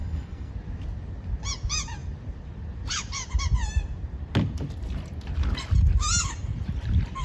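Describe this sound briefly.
Rubber squeaky toy being chewed by a springer spaniel, squeaking in quick runs of several squeaks at a time, with a few low thumps among them.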